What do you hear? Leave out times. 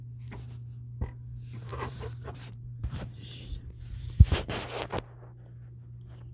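Handling noise from a phone camera being picked up and moved: rubbing, rustling and scrapes with a few knocks.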